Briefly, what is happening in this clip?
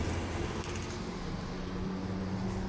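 City road traffic.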